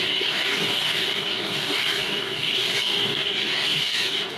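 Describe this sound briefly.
Wetted pyrotechnic stars sliding as a mass against the wall of a turning polished stainless steel star-roller drum: a steady rubbing scrape.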